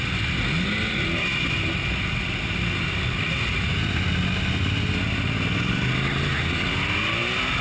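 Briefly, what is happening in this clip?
Motorcycle engines running and revving as a group of sportbikes rides off, the revs rising and falling a few times.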